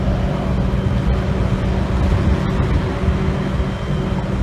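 Tow truck's engine running steadily, a constant low hum.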